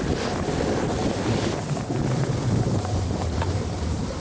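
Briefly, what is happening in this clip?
Wind buffeting the microphone on a run down a ski slope, mixed with the rasp of sliding over snow.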